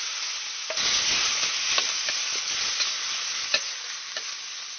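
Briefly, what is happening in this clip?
Masala curry paste sizzling and frying in a stainless steel wok while a steel ladle stirs and scrapes against the pan.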